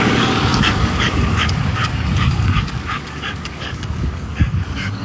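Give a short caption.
French bulldog making small dog sounds as it trots on a leash, over many light clicks.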